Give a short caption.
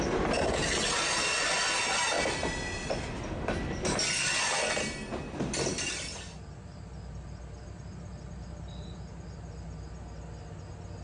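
Freight train passing close by.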